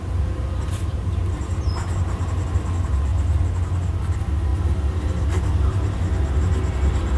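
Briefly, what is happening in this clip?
Parker IM fountain pen's medium steel nib scratching lightly across paper as words are written by hand, with small ticks as strokes start and stop. A steady low hum runs underneath throughout.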